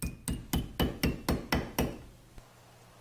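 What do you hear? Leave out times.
Hammer blows on a small flat metal bracket clamped in a bench vise, bending it into a bracket.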